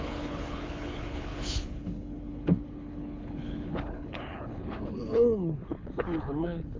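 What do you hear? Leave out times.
BMW 540i's 4.4-litre V8 idling steadily while the freshly refilled cooling system bleeds, after a valley pan and oil separator replacement.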